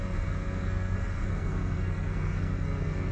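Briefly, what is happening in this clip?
A heavy vehicle engine running steadily at low speed as the self-propelled sand bedder creeps down the trailer ramps.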